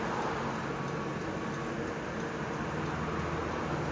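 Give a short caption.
Scania K320UB city bus heard from inside the passenger cabin while under way: steady engine and road noise with a faint steady whine.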